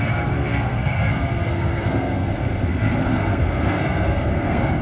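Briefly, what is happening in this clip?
Boeing 757-200's two Pratt & Whitney PW2037 turbofans at takeoff thrust: a loud rumble with a high whine on top as the jet rolls and lifts off.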